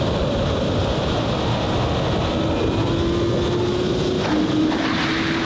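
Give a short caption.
Formula Gloria racing car's 1000 cc Yamaha engine at full racing speed. Its note climbs and drops back several times through the gears.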